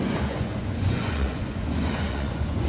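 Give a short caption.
Double-stack intermodal freight train rolling past close by: a steady loud rumble of steel wheels on rail, with repeated clicks as the wheels cross the rail joints.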